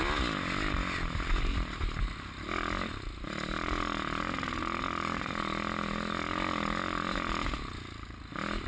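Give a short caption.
Pitpro pit bike's T-Rex 150 cc engine revving up and down hard as it is ridden around a dirt track, with wind rushing over a helmet-mounted microphone.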